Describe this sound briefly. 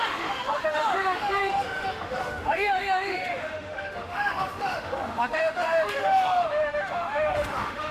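Several people talking and shouting at once, their voices overlapping throughout, over a low steady hum.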